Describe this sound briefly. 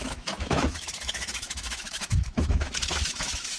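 A screwdriver tip scraping baked-on grime off a Yamaha RXS 115's aluminium engine casing in irregular rasping strokes, with sharp little clicks of metal on metal.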